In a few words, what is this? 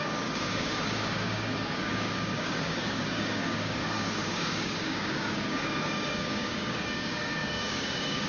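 CNC router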